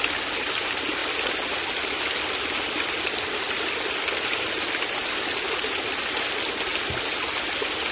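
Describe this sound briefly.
Steady rush of running water, like a flowing stream, keeping an even level throughout.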